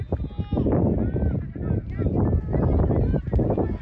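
Several voices shouting and calling out across a soccer field during play, raised calls rising and falling in pitch, with a single sharp knock about three and a half seconds in.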